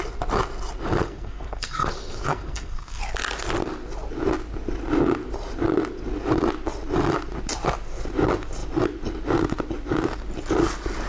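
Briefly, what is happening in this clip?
Close-up crunching and chewing of mouthfuls of crushed frozen ice, a steady run of crisp crunches.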